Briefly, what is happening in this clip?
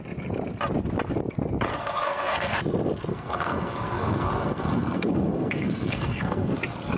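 Hard small wheels of stunt scooters and a skateboard rolling over paving and concrete, with scraping grinds along a ledge and sharp clacks of tricks and landings.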